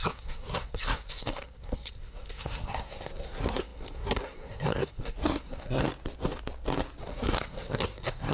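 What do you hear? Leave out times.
Ice being bitten and chewed close to the microphone.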